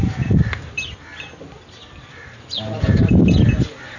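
Two loud, low rumbling noises, a short one at the start and a longer one about three seconds in, with faint small-bird chirps in the background.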